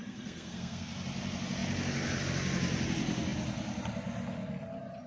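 A motor vehicle driving past: its engine and tyre noise grow louder to a peak about three seconds in, then fade away as it goes by.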